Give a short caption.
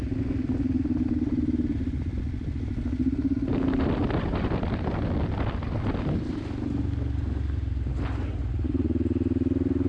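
Kawasaki KLE 500's parallel-twin engine running as the bike is ridden, its pitch climbing in several long pulls under throttle and dropping back between them. Wind rushes across the microphone now and then.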